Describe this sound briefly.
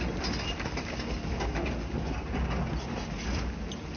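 Caterpillar 320D excavator at work: its diesel engine running steadily under load, with frequent knocks and clatter as the bucket digs into rock and soil.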